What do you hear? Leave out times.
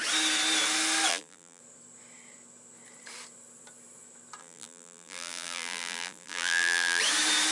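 Ryobi cordless drill driving screws through a steel joist hanger into a wooden joist.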